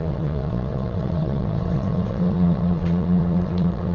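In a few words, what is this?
bus engine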